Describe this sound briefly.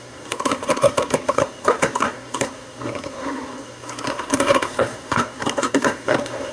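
Scissors cutting through two layers of fleece: a run of crisp snips coming in groups, with short pauses between them.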